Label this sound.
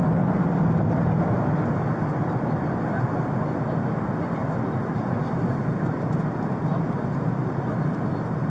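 siren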